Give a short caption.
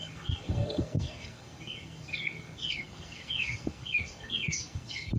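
Birds chirping over and over in short, quick notes.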